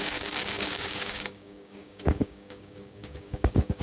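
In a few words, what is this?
plastic bag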